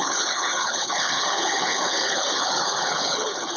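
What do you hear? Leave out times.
Garden hose running, its stream splashing into a tub of water, the splash briefly breaking off now and then as a dog bites at the water.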